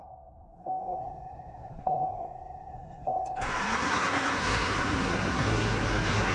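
A truck's warning chime sounds at even spacing, about once every second and a quarter, then the 2018 Duramax 6.6 L V8 turbo-diesel starts about three and a half seconds in and settles into a steady idle. It is the first start after a turbo replacement with the cab lifted off and refitted.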